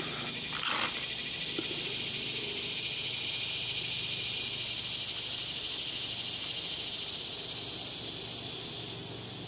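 A steady, high-pitched insect chorus, like crickets, buzzing without a break. A single brief scrape comes about a second in.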